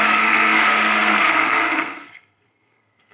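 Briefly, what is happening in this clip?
Electric mixer grinder running under load, grinding coconut, soaked dry mango and curd to a paste.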